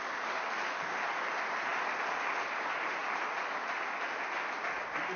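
Audience applauding steadily, a dense even clatter of many hands clapping, which cuts off suddenly near the end.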